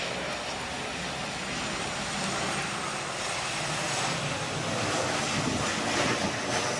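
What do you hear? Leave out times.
Boeing 737 airliner on final approach and flare, its jet engines making a steady rushing noise that grows a little louder as it passes low overhead.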